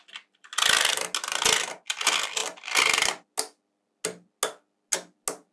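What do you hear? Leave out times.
Small neodymium magnet balls clicking and snapping together as rows of them are laid onto a magnet-ball build.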